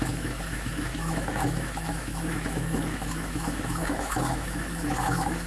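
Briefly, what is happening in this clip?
Electric hand blender running steadily in a steel bowl, its motor humming as it churns boiled raw mango pieces and water into a purée, with liquid sloshing and splashing against the bowl.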